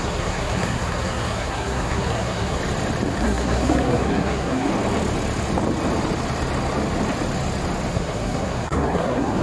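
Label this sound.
vehicle engine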